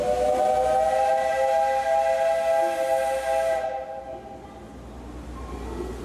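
Steam locomotive's whistle sounding at departure: a chord of several steady tones with a hiss of steam, held for about four seconds and then cut off.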